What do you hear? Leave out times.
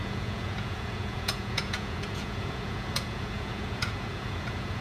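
Butter melting in a hot nonstick skillet, with scattered sharp pops and clicks over a steady background hum.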